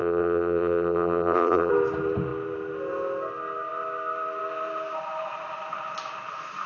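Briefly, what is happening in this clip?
A 1928 Victor 78 rpm orchestral record played acoustically on a Victrola with a Tungs-Tone stylus.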